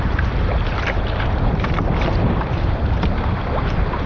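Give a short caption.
Moderate wind buffeting the microphone, a steady low rumble, over scattered small splashes and slaps of water around a sea kayak on open sea.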